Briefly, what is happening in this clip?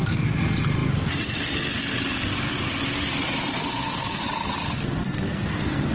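Electric ice shaver shaving ice cubes.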